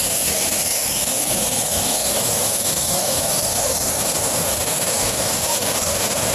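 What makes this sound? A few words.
waterfall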